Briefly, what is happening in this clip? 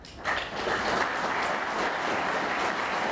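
Audience applauding.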